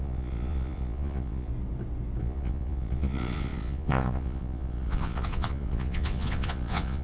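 Computer keyboard typing: one sharp key click about three and a half seconds in, then a quick run of about ten clicks, over a faint steady background hum.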